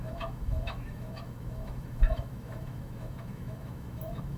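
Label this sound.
ticking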